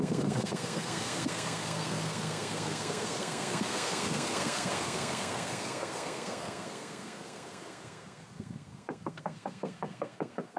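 Wind buffeting the microphone over open water, loudest in the first second and fading away. Near the end a regular run of sharp knocks starts, about four a second.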